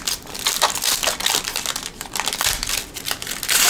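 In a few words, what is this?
card pack wrapper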